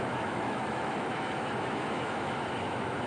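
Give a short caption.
Helicopter approaching.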